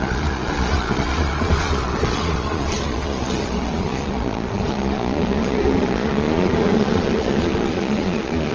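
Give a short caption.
St. Louis Car Company R44 subway train pulling into the station and slowing alongside the platform, with a low rumble from the wheels on the track.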